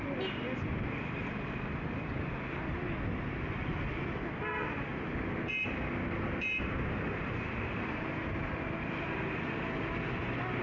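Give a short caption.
City street traffic.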